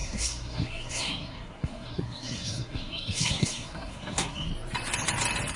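Thick fish-sauce and sugar glaze simmering in a wok with small bubbling crackles. Near the end, fried chicken wings are tipped in, with a short rush of sizzle and scraping.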